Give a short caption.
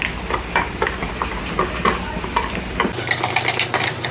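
Spoon stirring a thick dakgalbi seasoning sauce in a glass bowl, with light clinks of the spoon against the glass.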